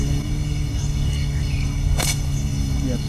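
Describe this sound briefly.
A golf ball struck with a nine iron from the fairway.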